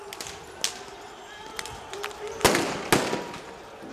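Two loud explosive bangs about half a second apart, a little past the middle, each trailing off in an echo off the street, after a few smaller sharp cracks, over a background of shouting voices in a street riot.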